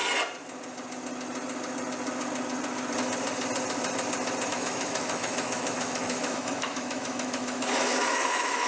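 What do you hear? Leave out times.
Benchtop bandsaw running with a steady motor hum.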